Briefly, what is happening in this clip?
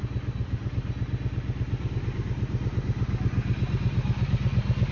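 Triumph Speed Twin 1200's 270-degree parallel-twin engine idling through a Zard full-system exhaust.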